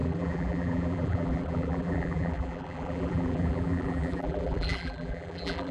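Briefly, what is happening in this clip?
Steady rushing noise of large barn ventilation fans.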